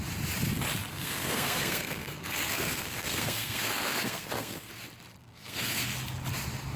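Wind gusting on the microphone: a loud rushing noise that swells and falls, with a short lull about five seconds in.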